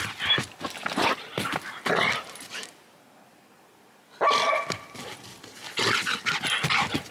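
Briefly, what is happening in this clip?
A dog digging and scratching at dry forest ground with its paws, scraping and scuffing the dirt, with barking.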